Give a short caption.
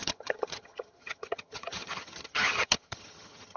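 A drywall knife scraping joint compound along a ceiling edge and against the mud pan.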